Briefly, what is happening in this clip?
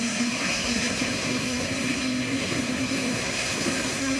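Boeing 737-800's CFM56-7B turbofan engine starting up.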